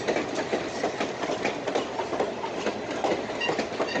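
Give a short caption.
Passenger coaches of a train rolling past, their steel wheels clicking over the rail joints in a dense, continuous clatter over a steady rumble.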